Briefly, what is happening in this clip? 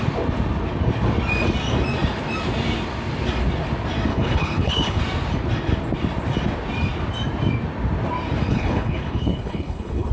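Passenger train coaches running on the rails, a continuous rumble with many quick clacks over joints and points and short high wheel squeaks, heard from beside the moving coach.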